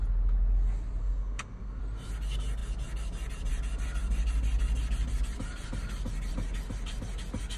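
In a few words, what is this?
blade lapping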